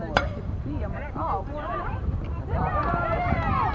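A softball bat striking a pitched ball: one sharp crack about half a second in. It is followed by many high voices of spectators and players shouting and cheering, which grow louder near the end.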